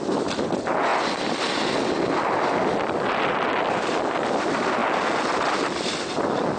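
A snowboard sliding fast over packed snow, its rushing, scraping hiss swelling and easing with the turns, mixed with wind buffeting the microphone.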